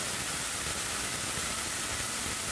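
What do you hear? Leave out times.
Ricco Toofaan mixer grinder's motor running in its small stainless-steel dry jar, grinding dry lentils into gram flour (besan): a loud, steady whir with no break.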